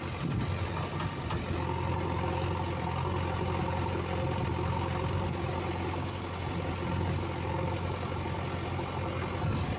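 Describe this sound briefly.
JCB backhoe loader's diesel engine running steadily while the backhoe arm digs and dumps soil, with a few sharp knocks.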